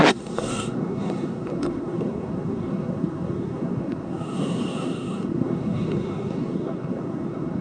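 A person breathing close to the microphone: a sharp, noisy sniff or snort at the start, then slow breaths, the clearest one about four and a half seconds in. Under them runs a steady low hum.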